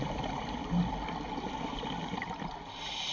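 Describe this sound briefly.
Scuba diver breathing underwater through a regulator in a slow, even cycle.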